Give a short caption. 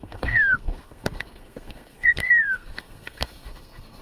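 A horse's hooves and jostling at a walk, with many sharp knocks.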